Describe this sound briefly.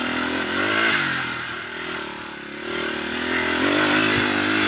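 Dirt bike engine being ridden hard on a trail, the revs rising and falling again and again as the throttle is opened and closed.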